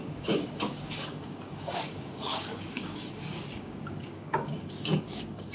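Irregular light clicks, knocks and rustles of a bed guard rail's metal tube and plastic fittings being handled and pushed into place against the bed frame, the sharpest knocks a little under half a second in and about five seconds in.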